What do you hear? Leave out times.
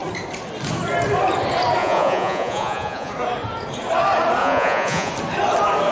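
Indoor volleyball rally with no commentary: the ball struck sharply on serve, pass, set and attack, amid many short squeaks of sport shoes on the court floor.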